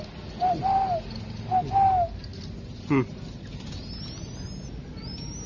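Spotted dove (tekukur) cooing three times, about once a second, each phrase a short note followed by a longer arched note. A single short, sharp sound comes about two and a half seconds in, and thin high rising chirps from a small bird follow in the second half.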